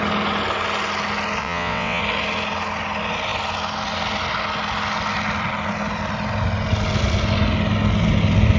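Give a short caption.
Diesel engines of big John Deere tractors running hard under load while pulling moldboard plows, a steady low drone.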